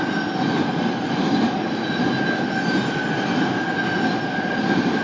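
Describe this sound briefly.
BNSF intermodal freight train rolling past, its cars making a steady rumble with a steady high tone over it.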